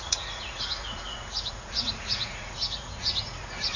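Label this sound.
bird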